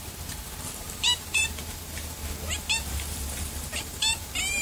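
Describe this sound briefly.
Kitten mewing.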